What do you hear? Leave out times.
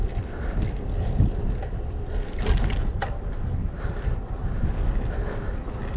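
Wind buffeting the microphone of a camera riding on a moving bicycle, a steady low rumble.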